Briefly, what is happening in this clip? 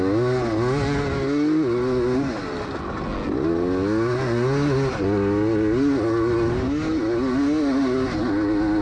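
A 250 cc vintage motocross bike's engine under race load, heard from on board, its pitch rising and falling again and again as the rider opens and closes the throttle and shifts through the track's jumps and turns.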